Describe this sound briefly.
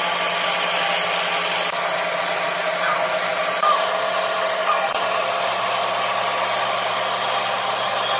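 A few scattered knocks and taps.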